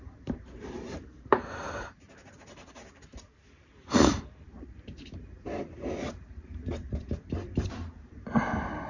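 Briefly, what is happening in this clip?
Nupastel hard pastel stick scratching and rubbing across Clairefontaine Pastelmat paper in irregular short strokes.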